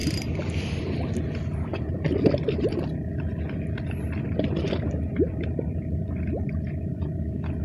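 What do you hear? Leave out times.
Water lapping and gurgling under a steady low drone, with short squeaks and creaks scattered through.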